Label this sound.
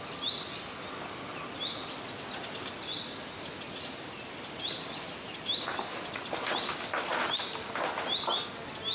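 birds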